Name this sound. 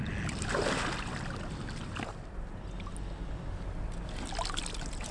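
water splashing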